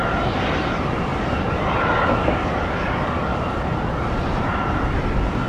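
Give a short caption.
Twin-engine jet airliner landing: a steady engine whine over a low rumble as it touches down and rolls out.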